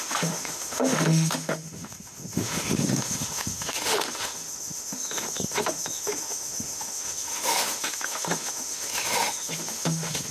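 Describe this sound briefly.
Seaweed being stripped off a cultivation rope pulled through a small hole in a wooden post: irregular rustling and tearing strokes as clumps rip off and fall, some much louder than the rest. A steady high hiss runs underneath throughout.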